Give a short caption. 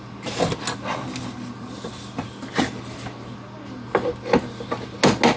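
Parts being handled on a workbench: scattered clicks and knocks as small metal pieces and a cylinder head are picked up and set down.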